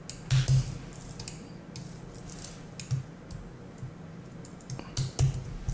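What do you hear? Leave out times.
Computer mouse and keyboard clicks while editing code: a few scattered, light clicks and taps.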